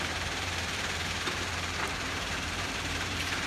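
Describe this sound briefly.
Tata Hitachi and Kobelco excavators' diesel engines and a stone crushing plant running together: a steady heavy hum with rocks rattling and clattering.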